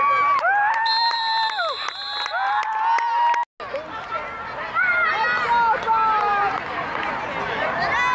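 Sideline spectators shouting and cheering in long drawn-out yells as a youth football play ends in a tackle, with a shrill whistle, likely the referee's, sounding for over a second about half a second in. The sound cuts out abruptly just before the midpoint, then quieter calls from the crowd carry on.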